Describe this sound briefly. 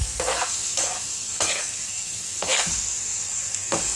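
Egg noodles with prawns and cabbage sizzling in a wok while a metal spatula stirs and tosses them: a steady high sizzle with irregular scrapes and clicks of the spatula against the pan.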